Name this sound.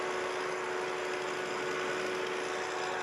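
chainsaw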